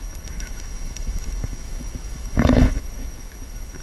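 Shoes stepping and scuffing on rough sandstone, with scattered light ticks and a low wind rumble on the microphone. One louder scuff about two-thirds of the way through.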